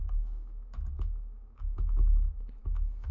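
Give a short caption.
Typing on a computer keyboard in irregular bursts of key clicks, with low thuds carried with the keystrokes and a few short pauses between bursts.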